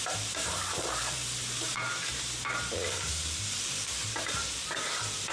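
Diced vegetables, garlic, ginger and curry spices sizzling in a stainless steel pan as a spoon stirs them, scraping and clicking against the pan, with one sharper knock about one and a half seconds in. The aromatics and spices are being fried as the base of a curry sauce.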